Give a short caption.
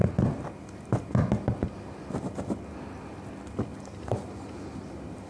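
A kitten scuffling with a feather wand toy on a fabric couch.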